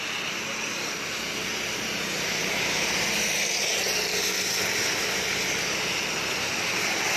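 A motor vehicle passing on a wet road: engine hum and tyre hiss swell to a peak about halfway through, then fade, over a steady background hiss of wet street traffic.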